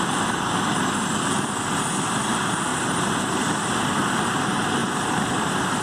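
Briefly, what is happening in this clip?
Military turbine helicopters running on the ground: a steady loud engine and rotor noise with a high whine on top.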